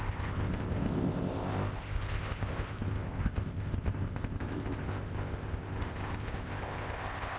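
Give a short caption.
Heavy wind buffeting on a skier's action-camera microphone at race speed, over the hiss of Stöckli skis running on groomed snow.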